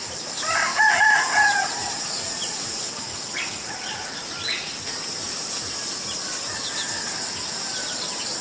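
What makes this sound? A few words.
rooster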